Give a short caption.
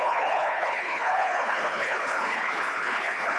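Audience applauding steadily after a speaker is introduced.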